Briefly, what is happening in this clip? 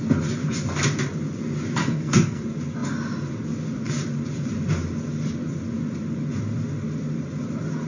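Steady low rumble of background noise with a few sharp clicks and knocks scattered through it.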